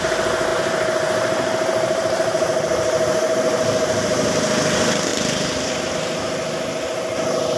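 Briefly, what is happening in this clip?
Air compressor for spray painting running steadily, a continuous fast-pulsing mechanical hum.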